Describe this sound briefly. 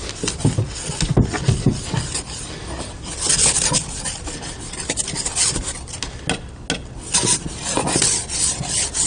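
Snow being scraped off a car's side window glass.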